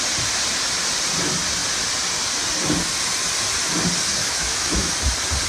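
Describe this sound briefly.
Steam train pulling away: a loud, steady hiss of steam from the locomotive.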